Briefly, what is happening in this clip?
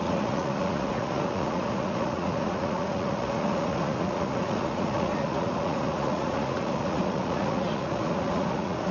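Airliner cabin noise with the jet's engines running at low power on the ground: a steady rushing hum with a held mid-pitched whine and a lower drone.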